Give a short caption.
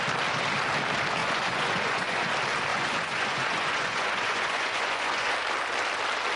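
Large studio audience applauding steadily, a dense continuous clatter of many hands clapping.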